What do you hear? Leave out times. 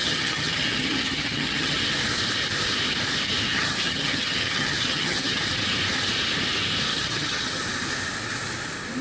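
Car being driven hard on a road-racing circuit: heavy wind and road noise over the engine, whose note climbs in pitch through several stretches of acceleration.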